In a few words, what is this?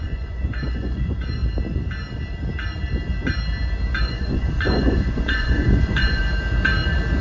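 freight train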